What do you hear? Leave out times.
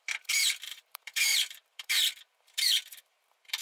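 Self-tapping screws being driven with a cordless drill into the steel flange of a car's front wing: a quick string of short squealing screeches, each rising in pitch, as the screws bite into the metal.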